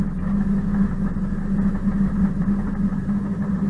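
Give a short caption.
ČD class 742 diesel-electric locomotive's six-cylinder ČKD diesel engine running steadily, heard close from outside the hood as the locomotive rolls along, a constant drone with a strong low hum.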